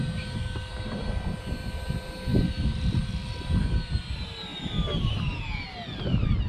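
An engine's steady high whine over a low rumble. The whine falls steadily in pitch through the last three seconds, as the engine winds down.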